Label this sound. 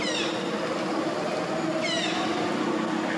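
animal call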